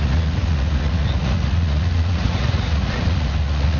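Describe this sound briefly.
Polaris RZR side-by-side's engine revving as it ploughs through a muddy water hole.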